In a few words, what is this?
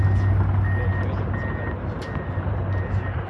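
backup alarm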